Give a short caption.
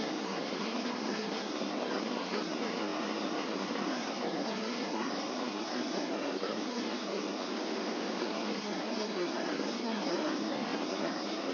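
Small waterfall pouring steadily over boulders into a rocky mountain stream: an even, unbroken rush of water.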